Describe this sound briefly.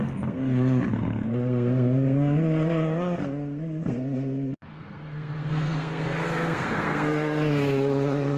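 Rally cars accelerating hard along a tarmac stage, engines revving up through the gears with a drop in pitch at each shift.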